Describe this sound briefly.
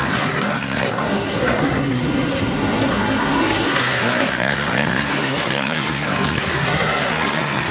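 Motocross bike engines revving up and down, several machines overlapping as they accelerate and back off.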